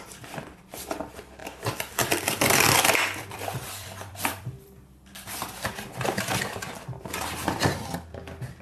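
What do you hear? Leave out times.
Cardboard phone packaging being handled: a tear strip pulled, the box opened, and card inserts and sleeves rustled and slid out, in irregular scraping, rustling bursts.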